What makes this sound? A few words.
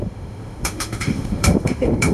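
wind noise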